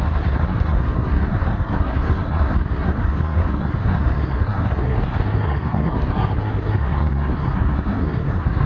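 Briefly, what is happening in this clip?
Ferromex freight train of covered hopper cars rolling past close by: steady, loud rumble of steel wheels on the rails.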